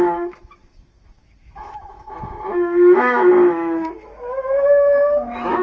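Donkey braying: one call dies away, and after a pause of about a second a long run of loud, drawn-out hee-haw calls follows, rising in pitch toward the end and stopping abruptly.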